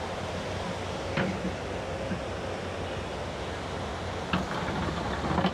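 Ocean surf breaking on a sand beach: a steady wash of wave noise, with a low steady hum underneath.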